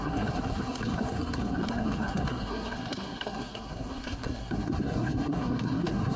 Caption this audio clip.
Scuba bubbles
Recorded during one of my scuba diving trips.